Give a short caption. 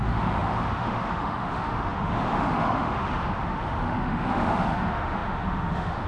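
Road traffic noise, a steady wash that swells and fades as cars pass, over a low, uneven rumble of wind on the microphone.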